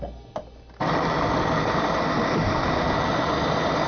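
A couple of small clicks, then about a second in a food processor starts and runs steadily, its blade chopping a mix of nut crumbs, desiccated coconut and soaked dates into a sticky paste, with a steady high whine over the churning.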